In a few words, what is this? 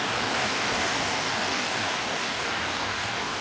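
storm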